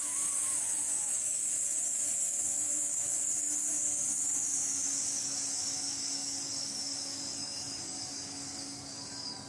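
A woman's long, forceful hissing 'sss' exhale through the teeth, lasting about ten seconds and slowly fading and dropping in pitch as the air runs out. The hiss is the resisted exhale of the core breath, drawing the abdominal muscles in and lifting the pelvic floor.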